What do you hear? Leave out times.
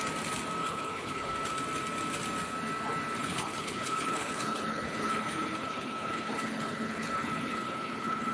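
Parkside PLS 2600 B2 electric leaf blower/vacuum running at full speed: a steady high motor whine over rushing air.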